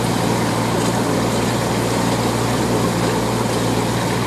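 Steady hum and rushing water of a fish tank's circulation pump running without a break.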